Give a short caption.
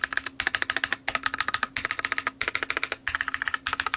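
Fast typing on a Drop Carina mechanical keyboard with AEBoards Naevy V1.5 tactile switches, NovelKeys plate-mount stabilizers and Ducky x MK Frozen Llama keycaps: a dense, rapid stream of keystrokes with a few brief pauses.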